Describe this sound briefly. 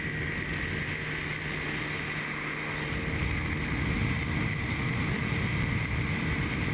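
Ultralight trike's engine and propeller running steadily in flight, with wind rush over the open cockpit.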